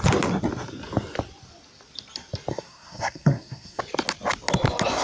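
Handling noise from a handheld camera being moved about and things being handled: a run of knocks, clicks and rustles. They are busiest at the start and again near the end, with a quieter gap in the middle.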